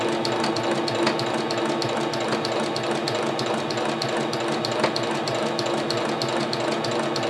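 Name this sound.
sewing machine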